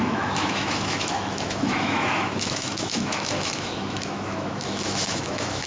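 Plastic seasoning sachet crinkling and crackling in quick, irregular clicks as it is handled and squeezed to pour seasoning powder out.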